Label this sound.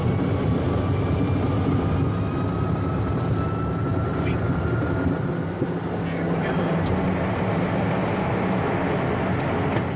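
jet engine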